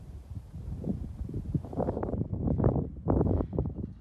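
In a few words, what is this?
footsteps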